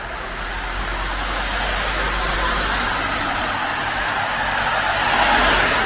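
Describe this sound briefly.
A car passing along the street.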